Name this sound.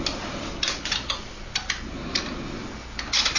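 ratchet wrench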